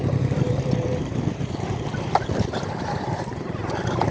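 Motorcycle engine running steadily at low revs on a rough, rocky dirt trail, with a few sharp knocks and rattles as the bike goes over stones.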